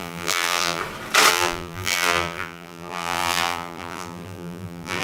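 Hook-and-loop (Velcro) fastenings on a nylon knife roll case being ripped apart: three short, loud rasps in about two seconds, followed by softer rustling as the fabric case is unrolled.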